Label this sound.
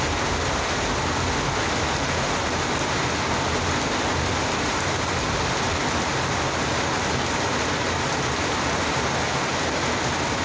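rain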